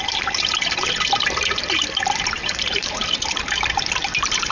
Rue de Lesseps 75020 Paris
Vanne dégout, eau
world listening day
Paris, France